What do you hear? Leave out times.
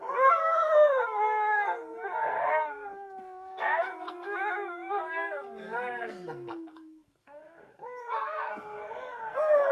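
Husky-type dog howling in long drawn-out howls, each starting high and sliding down in pitch, with wavering, yodel-like stretches and short breaks between them.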